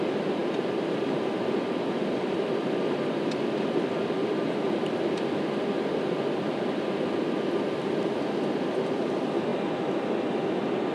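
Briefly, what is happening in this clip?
Steady noise of a jet airliner's engines and rushing air heard inside the passenger cabin while climbing after takeoff, with a faint steady whine over it.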